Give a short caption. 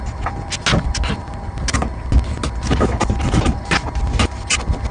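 Irregular small clicks and metallic knocks of pliers and sheet-metal parts while an old fluorescent light fixture is dismantled overhead, over a faint steady hum.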